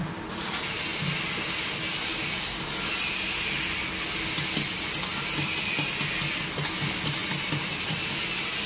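Wire whisk stirring thick besan batter in a steel bowl, soft repeated strokes, under a steady hiss that starts about half a second in.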